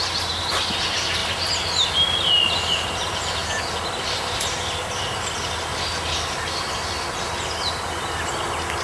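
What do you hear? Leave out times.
Birds chirping and singing faintly over outdoor ambience that fades in from silence.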